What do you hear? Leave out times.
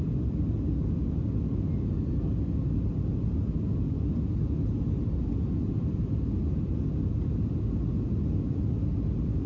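Steady, even cabin rumble of a Boeing 737 in flight, the engines and airflow heard from a window seat over the wing, with the flaps extended on the descent.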